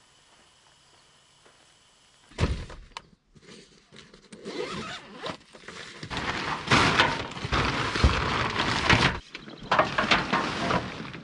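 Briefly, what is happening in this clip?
Truck-bed tent fabric rustling and crinkling loudly as the tent is unrolled and spread over the pickup bed.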